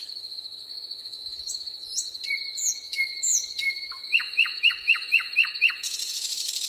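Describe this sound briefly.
Birds chirping and trilling in many short calls and rapid note series over a steady, high insect trill.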